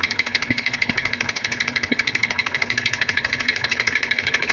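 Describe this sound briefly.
Small gamma-type Stirling engine with half-inch cylinders and a steel flywheel running steadily, its linkage making a fast, even ticking clatter.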